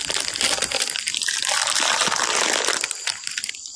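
Plastic snack packaging crinkling and rustling as it is handled, with scattered light clicks. It is busiest in the middle and thins out near the end.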